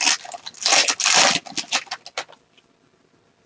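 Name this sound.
foil wrapper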